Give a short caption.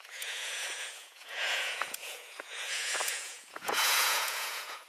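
A hiker's heavy breathing while climbing a steep path.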